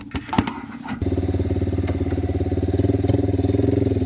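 A few knocks and clicks as the rider handles the motorcycle, then about a second in the engine of a Cafe 150 motorcycle starts and settles into a steady idle with a fast, even putter.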